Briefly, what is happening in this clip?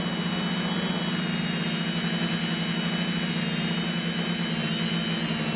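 Drone's electric motors and propellers heard close up from its onboard camera in flight: a steady, loud hum with a thin high whine that wavers slightly in pitch.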